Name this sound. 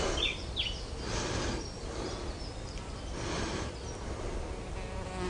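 insect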